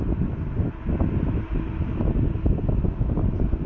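Wind buffeting the microphone, over the steady hum of a Boeing 777-200ER's Pratt & Whitney PW4070 turbofans at idle.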